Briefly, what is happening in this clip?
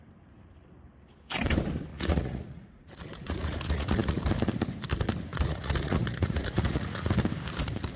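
Fireworks fired at close range: a few separate bangs.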